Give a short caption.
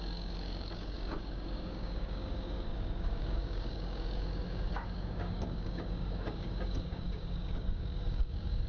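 John Deere 9520 four-wheel-drive tractor's diesel engine running steadily under load while it pulls a grain chaser bin. It is first heard as a deep rumble.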